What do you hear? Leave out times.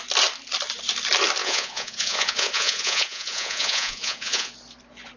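Foil wrappers of Panini Select trading-card packs being torn open and crinkled.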